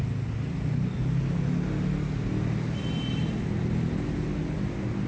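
A car engine running close by, a low steady hum that swells slightly about one and a half seconds in.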